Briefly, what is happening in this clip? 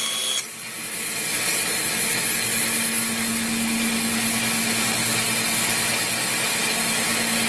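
Electric bandsaw running.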